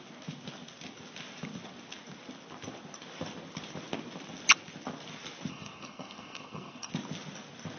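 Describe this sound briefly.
A horse's hoofbeats on soft dirt arena footing as it canters on the lunge line, faint and irregular.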